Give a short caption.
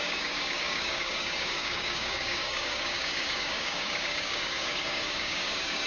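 Horizontal band sawmill sawing through a teak log, its blade and drive running steadily in one continuous, unbroken machine noise with a high, whining edge.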